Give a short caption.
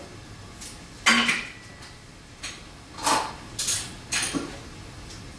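Metal hand tools (wrench and socket) clinking and knocking against metal at irregular intervals while bolts are being fitted, a few strikes ringing briefly.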